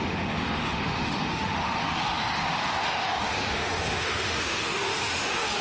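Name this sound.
jet engine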